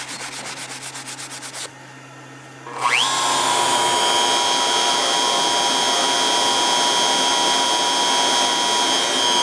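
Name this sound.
CNC router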